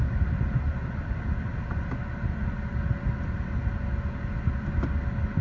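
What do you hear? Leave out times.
BMW M3's 3.0-litre twin-turbocharged inline-six idling, a steady low rumble heard from inside the cabin, with a few faint clicks.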